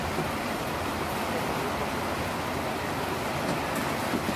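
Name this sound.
rain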